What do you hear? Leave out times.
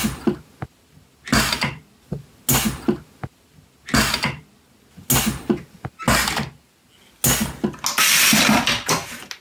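Pneumatic two-head piston filling machine dispensing syrup: a steady hissing rush broken by sharp clicks as it cycles.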